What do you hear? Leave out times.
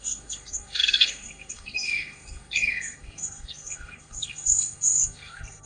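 Several wild birds calling together: short high chirps and whistled notes throughout.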